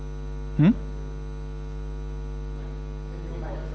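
Steady electrical mains hum, with a man's short questioning "hmm?" about a second in.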